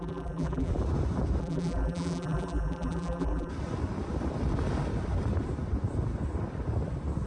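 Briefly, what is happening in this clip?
Ocean waves surging and breaking through a gap in a coastal rock platform.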